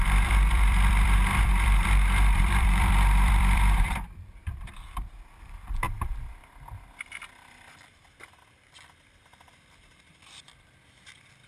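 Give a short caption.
Wind buffeting and engine and tyre noise from a Yamaha R1 ridden at speed, heard by a camera mounted low beside the front wheel.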